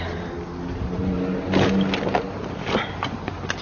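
A fabric tote bag being picked up and pushed into a small car trunk: a few short knocks and rustles, over a steady low hum.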